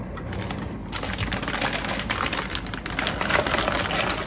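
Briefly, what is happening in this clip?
Water poured from a glass into an empty stainless-steel saucepan, splashing on the metal bottom, for a sugar syrup.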